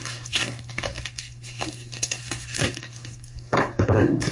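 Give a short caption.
Black plastic bubble mailer being cut and torn open, its plastic crinkling and rustling.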